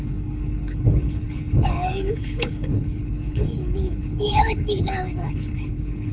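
Steady low rumble and hum of the Vande Bharat Express running very slowly, heard from inside the carriage. A child's high voice calls out twice over it, about two seconds in and again near the five-second mark.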